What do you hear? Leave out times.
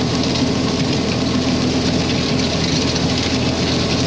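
Ford 8N tractor's four-cylinder engine running steadily under load, pulling a rear box blade that scrapes and drags loose gravel with a continuous gritty hiss. The engine is running on a freshly fitted replacement carburetor.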